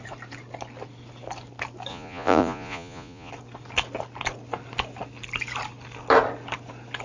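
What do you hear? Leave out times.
Close-miked chewing of boiled white whelk meat: wet mouth sounds and sharp smacks and clicks, scattered and uneven, over a steady low hum.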